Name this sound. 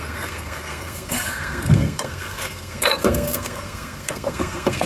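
CV axle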